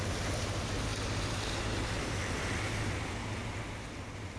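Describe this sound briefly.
Wind buffeting the microphone over water washing against the shore, with a steady low rumble underneath.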